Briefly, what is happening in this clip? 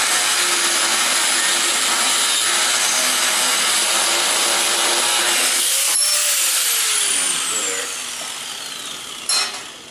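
Angle grinder running and grinding on a forged steel bar.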